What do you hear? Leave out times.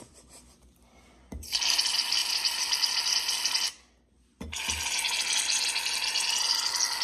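Aerosol can of shaving cream hissing as foam is sprayed out in three bursts.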